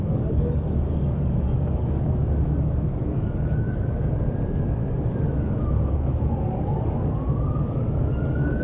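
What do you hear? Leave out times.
Steady city traffic, with an emergency vehicle's siren wailing slowly up and down.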